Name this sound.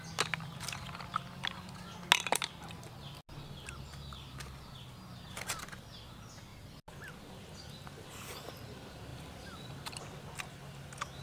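snail shells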